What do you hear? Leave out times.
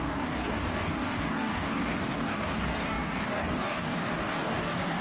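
Sawdust-pellet production line machinery running: a loud, steady industrial din with a low hum underneath.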